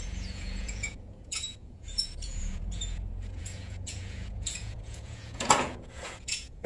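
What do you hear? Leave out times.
Steel hand tools and small metal parts clinking and clattering as pliers are handled and clamped on a tie rod end.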